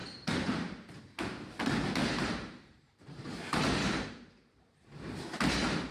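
Kicks and knee strikes landing on free-standing heavy bags: about six irregular heavy thuds and slaps, each ringing on briefly.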